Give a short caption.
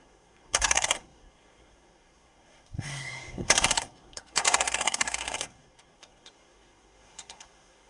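John Deere 4840 tractor's starter chattering in four short bursts of rapid clicking while the engine fails to crank over and start. The owner traces it to a bad battery cable.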